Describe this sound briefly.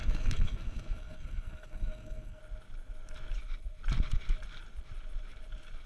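Mountain bike descending a dirt forest trail, heard from a body-mounted action camera: tyres rumbling and the bike rattling over the rough ground, with sharp knocks from bumps.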